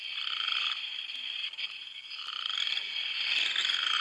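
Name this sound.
frogs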